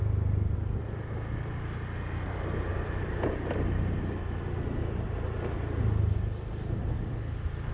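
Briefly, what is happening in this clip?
Steady road noise and low engine rumble from a vehicle driving along.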